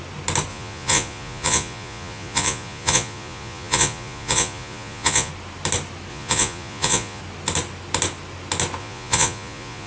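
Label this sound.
computer mouse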